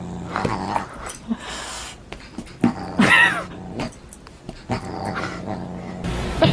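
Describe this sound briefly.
A dog growling in short bursts while play-fighting with a cat.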